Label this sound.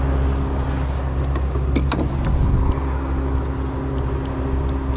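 outboard motor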